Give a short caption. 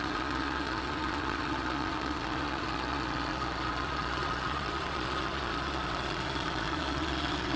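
Vertical milling machine running, its spindle turning an end mill that machines the bosses on a bronze steam manifold casting: a steady motor hum with a constant whine and no distinct knocks.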